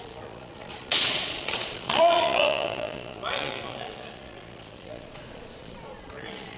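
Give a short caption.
Longsword fencing bout.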